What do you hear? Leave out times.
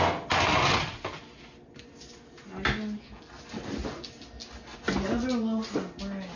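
Kitchen knife cutting bread on a wooden cutting board: scattered soft knocks as the blade meets the board.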